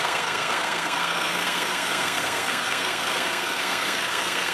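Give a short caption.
Homemade sawmill driven by an old golf cart's engine, running steadily with no change in pace.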